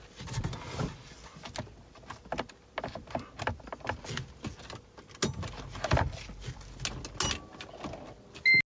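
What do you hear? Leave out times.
Clicks, taps and rattles of the plastic climate-control panel and centre-console trim of a Mercedes W203 being handled and pried out of the dash.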